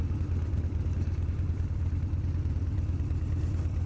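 Harley-Davidson Street Bob's air-cooled V-twin engine running steadily at low speed as the motorcycle rolls slowly into a parking lot, with a loud, even low rumble.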